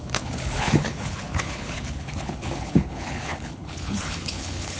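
Cardboard box being opened by hand and the bubble wrap inside handled: a few scattered knocks of the cardboard, the loudest about three seconds in, over crinkling rustle.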